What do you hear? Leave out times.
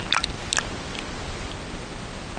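Water slapping and splashing against a waterproof action camera held at the sea surface as it bobs above and below the waterline.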